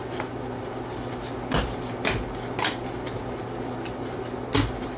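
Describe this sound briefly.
Football trading cards being flipped one after another through the hands, the card edges giving sharp, irregular clicks and snaps, about ten in all, over a faint steady low hum.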